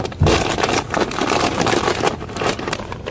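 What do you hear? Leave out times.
A crinkly plastic bag being handled, rustling and crumpling in quick crackles.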